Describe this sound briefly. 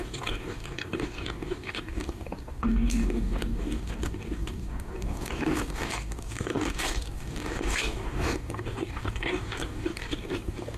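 Biting and chewing a sauce-coated corn on the cob: repeated, irregular crunches of teeth pulling kernels off the cob, with wet chewing in between.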